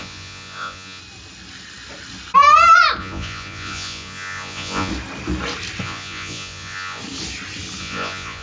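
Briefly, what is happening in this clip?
Water running steadily from a handheld shower hose in a bathtub.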